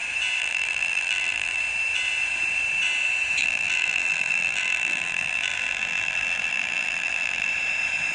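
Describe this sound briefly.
An N scale model locomotive's DCC sound decoder playing a GP38-2 diesel prime-mover sound through its tiny speaker while the model runs, with a steady high-pitched tone throughout.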